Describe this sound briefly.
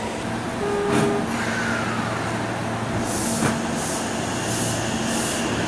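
Electric commuter train running on the line.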